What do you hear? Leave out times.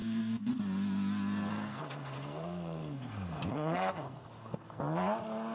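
Rally car engines at full throttle, one car after another, revving up and dropping back through the gear changes.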